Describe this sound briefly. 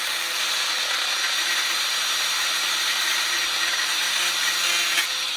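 Handheld corded electric drill running on blue PVC pipe.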